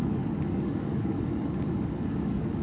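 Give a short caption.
Airliner cabin noise during the landing rollout: a loud, steady low rumble of the engines and the wheels running on the runway.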